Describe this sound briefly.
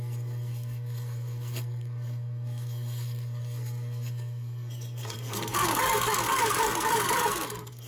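Industrial sewing machine stitching leather in two short runs.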